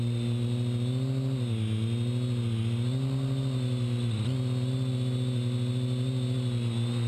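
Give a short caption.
Parrot AR.Drone quadcopter's motors and propellers running in a low hover: a buzzing hum with a high whine above it, its pitch wavering up and down as the throttle changes.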